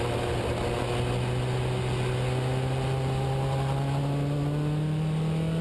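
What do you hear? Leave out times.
Formula Enterprise single-seat race car's engine heard onboard at speed: long pulls whose pitch climbs slowly.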